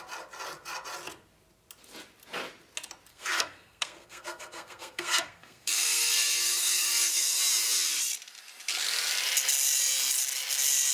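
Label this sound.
angle grinder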